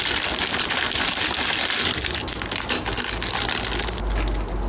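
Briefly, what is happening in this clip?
Thin clear plastic packaging bags crinkling and rustling as they are handled and opened, with many sharp crackles.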